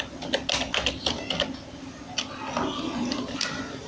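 Computer keyboard typing, heard faintly: a quick run of keystrokes, then a pause and a couple of single key presses.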